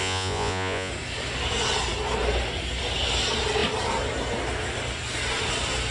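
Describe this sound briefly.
Steady low mechanical hum with an airy hiss, swelling softly now and then.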